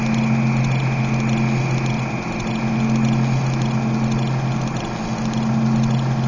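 Steady low hum of two held tones with a fast, even rattle over it, unchanging throughout.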